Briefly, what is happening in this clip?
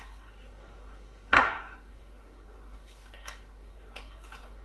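Liquid poured into a glass in a few short splashing pours, with small clinks of glass and a knock on a counter in between, over a steady low hum.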